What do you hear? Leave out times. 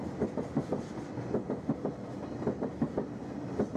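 Diesel freight train, a DD51 leading a pair of DF200 locomotives, running through a station while slowing: first the locomotives' engine drone as they pass.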